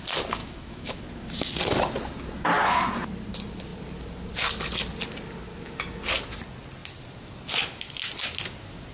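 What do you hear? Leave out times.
Inflated, air-filled slime being poked and squeezed by fingers, giving sharp irregular pops and clicks as trapped air bubbles are pressed out.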